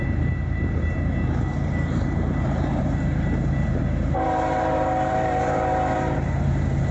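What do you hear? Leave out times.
BNSF freight train's lead diesel locomotives running hard upgrade as they pass close by, a steady deep engine rumble with wheels on rail.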